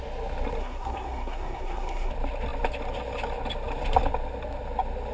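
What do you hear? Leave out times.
Steady low hum of a sportfishing boat's engine.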